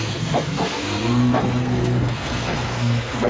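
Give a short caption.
Jet ski engine running at speed, its pitch rising and falling several times as the throttle is worked, with rushing wind and water noise.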